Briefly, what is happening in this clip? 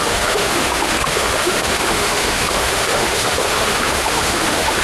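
Small waterfall splashing down between boulders into a rock pool: a steady rush of falling water.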